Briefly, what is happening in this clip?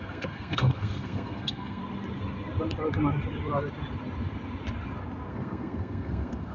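Car cabin noise while driving slowly: steady engine and road noise heard from inside the car.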